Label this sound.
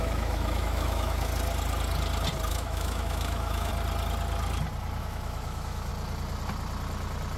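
diesel engine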